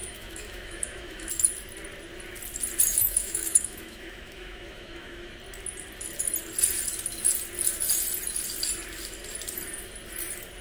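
Oxidised silver-tone necklace with small dangling metal beads jingling as it is handled and held up, in a few short bursts of light metallic clinking.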